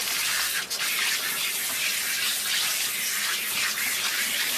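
Handheld shower sprayer running steadily, water spraying over a wet cat's coat to rinse it in a bathtub.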